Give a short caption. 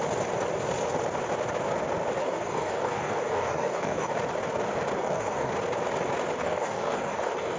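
Homemade electric-motor corn sheller running, with a steady mechanical rattling clatter and brief sharper rattles now and then. The newly fitted paddles run without any scraping.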